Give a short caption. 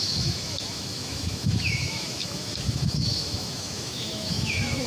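Forest ambience with a bird calling.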